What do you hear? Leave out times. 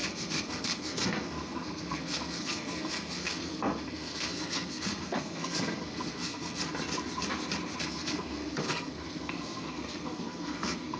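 Chef's knife chopping sliced grilled onion on a plastic cutting board.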